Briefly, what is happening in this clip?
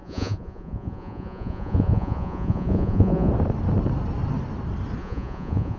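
City street traffic noise.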